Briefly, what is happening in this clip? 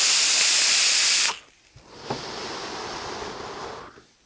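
A long drag on a vape with a dripping atomizer and a freshly juiced cotton wick.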